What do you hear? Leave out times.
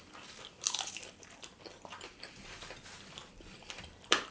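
Close-miked biting and chewing of crispy Korean fried chicken: irregular crunches.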